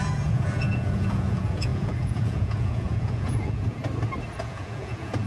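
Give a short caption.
Casey Jr. Circus Train ride cars running along the track.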